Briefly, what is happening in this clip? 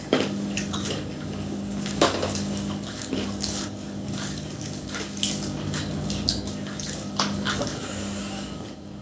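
Biting and chewing of potato samosas dipped in tamarind chutney, with scattered short crunches of the fried pastry, over a low steady hum.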